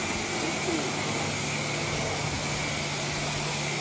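Self-serve car wash high-pressure wand spraying water, with the bay's pump running: a steady hiss, joined by a low hum about a second in.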